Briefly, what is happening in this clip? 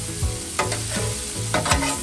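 Steak, shrimp and vegetables sizzling on a hot steel flat-top griddle, with a metal spatula repeatedly scraping and clacking against the cooking surface as the stir fry is tossed.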